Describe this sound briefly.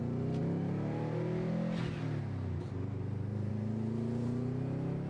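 Subaru WRX's turbocharged flat-four heard from inside the cabin as the car drives.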